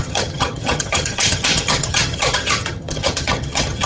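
A deck of tarot cards being shuffled in the hands: a quick, uneven run of light clicks and flicks as the cards slide against each other.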